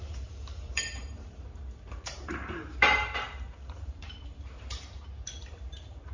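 Tableware clinking: spoons, a ladle and ceramic bowls knocking against each other and a metal hotpot, a handful of separate clinks with the loudest and most ringing one about two and a half seconds in.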